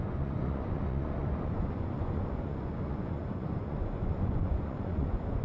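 Wind buffeting the microphone: a gusty low rumble that swells and eases, loudest near the end.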